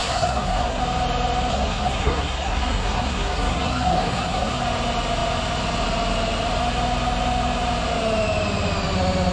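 A motor vehicle's engine running steadily with a whine, its pitch sagging slightly near the end, and one brief knock a little over two seconds in.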